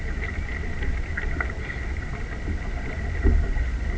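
Water washing along the bow of a moving rowing eight, with a low wind rumble on the microphone.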